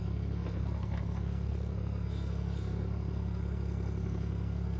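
HAIHONG CTX8010 mini excavator's engine running steadily at a constant speed, with a few faint clicks about a second in.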